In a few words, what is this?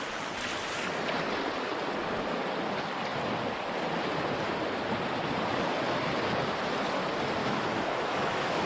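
rapids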